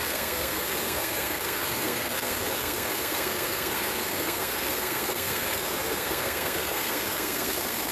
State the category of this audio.
Soundscapes > Nature